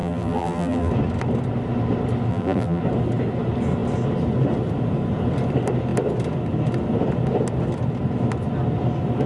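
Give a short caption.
Steady running noise of a train at speed heard from inside the passenger car: a continuous low rumble of wheels on the track, with a faint steady high tone above it.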